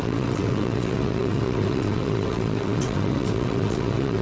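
Steady low mechanical hum from a running appliance in the room, with a few faint soft clicks from a man chewing a mouthful of rice.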